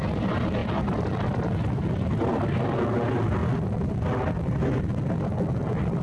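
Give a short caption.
Steady rumble of wind buffeting the microphone, mixed with the distant jet engines of an Airbus A320-family airliner on final approach, with a few brief gusts.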